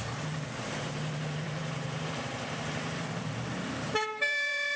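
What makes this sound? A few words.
fire truck siren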